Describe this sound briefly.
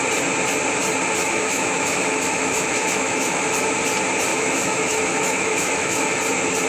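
Centrifugal inline duct fan running steadily: an even rush of air with a few steady tones over it.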